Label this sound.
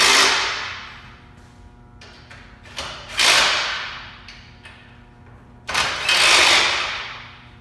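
cordless drill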